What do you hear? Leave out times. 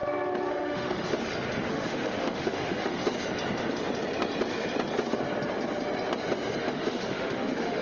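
Metro-North P32AC-DM diesel locomotive No. 228 approaching with its engine rumbling and sounding its horn.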